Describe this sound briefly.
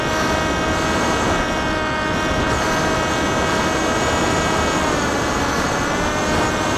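Electric motor and propeller of a Popwing foam flying wing running in flight, picked up by its onboard camera with wind rush over it.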